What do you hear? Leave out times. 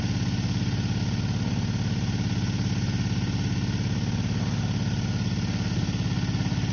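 A small engine idling steadily with an even pulse, no change in speed.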